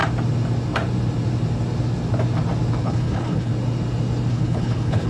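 Light, scattered clicks of a metal pick tapping and pressing on the rails and point rail of an HO-scale Atlas snap switch, with several quick clicks close together near the end, over a steady low hum. He is pressing the points down to find a bad electrical contact where the track power cuts out.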